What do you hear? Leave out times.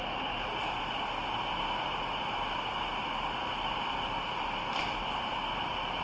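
Class 153 diesel railcar with its underfloor Cummins diesel engine running steadily while standing at the platform.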